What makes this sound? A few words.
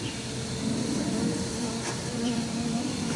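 buzzing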